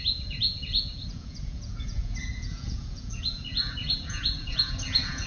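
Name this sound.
songbird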